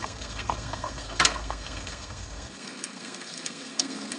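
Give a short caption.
Coolant pouring from a bottle into a plastic engine coolant expansion tank: a steady trickle with many small bubbling clicks and a wavering glug as it fills.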